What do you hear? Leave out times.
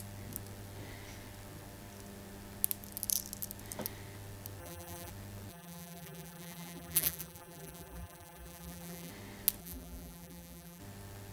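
Loose 9 mm Tahitian pearls clicking against each other in scattered bursts as they are rolled and shuffled between two hands, over a steady low electrical hum.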